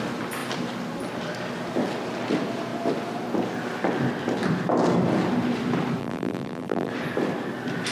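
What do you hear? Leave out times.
Scattered knocks and thuds on a concert stage, with a few faint held instrument notes.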